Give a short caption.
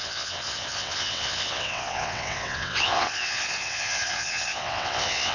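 Cordless Milwaukee angle grinder grinding down the steel of a railroad switch point: a loud, steady hiss with a wavering high whine from the disc on the rail.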